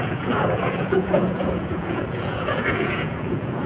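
Steady street traffic noise from a roadside, with faint voices underneath.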